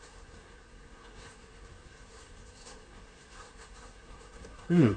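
Paintbrush dabbing and stroking paint onto a canvas, a faint scratchy rubbing. Near the end there is a brief, louder sound that falls in pitch.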